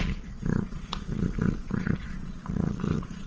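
Domestic cat purring while being petted, the purr swelling and falling about twice a second with its breathing, with a few sharp clicks as it chews food off the floor.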